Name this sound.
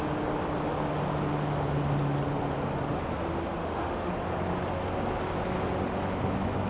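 boat engine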